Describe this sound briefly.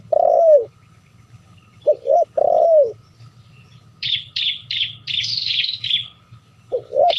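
Spotted dove (terkukur) cooing, a lure call.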